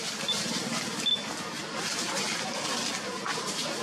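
Outdoor forest ambience: soft crackling and rustling throughout, with two brief high chirps early and one sharp, falling squeak about three seconds in.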